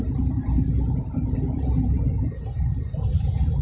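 Heavy truck's diesel engine running on the move, heard from inside the cab as a steady low drone, with the cab rattling.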